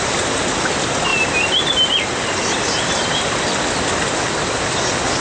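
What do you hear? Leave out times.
Steady rush of a forest stream.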